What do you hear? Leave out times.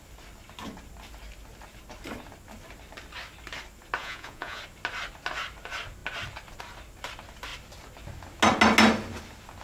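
Two spatulas stirring and scraping rice and vegetables around a nonstick frying pan: many soft scrapes and clicks.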